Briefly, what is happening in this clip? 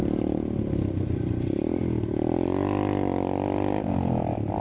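Apollo RFZ pit bike's single-cylinder four-stroke engine running under way, revs rising and falling again and again as the throttle is opened and closed.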